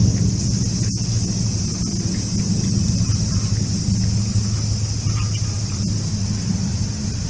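A cat eating dry kibble from a bowl: faint crunching and chewing over a steady low hum and a steady high hiss.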